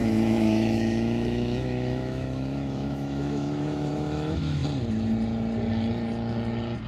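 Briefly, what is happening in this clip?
Volkswagen race car engines running hard on a dirt track.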